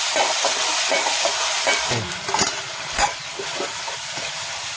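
Food sizzling in hot oil in a metal wok over a wood fire, a steady hiss, while a metal spoon stirs it and clinks sharply against the pan several times. The sound cuts off suddenly near the end.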